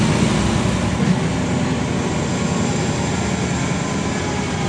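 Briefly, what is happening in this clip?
Caterpillar C13 ACERT diesel engine and ZF Ecomat 6HP594C automatic transmission of a 2009 NABI 40-foot transit bus, heard from the rear seats inside the bus.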